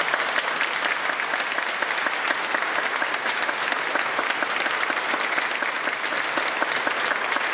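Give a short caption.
Audience applause, breaking out suddenly and continuing steadily as a dense patter of clapping.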